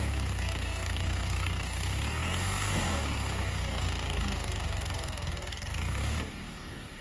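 Swaraj 744 XT tractor's three-cylinder diesel engine running under load in mud with the loaded timber trailer hitched, a steady low drone whose pitch rises and falls a little. About six and a half seconds in, the sound drops abruptly to a lower level.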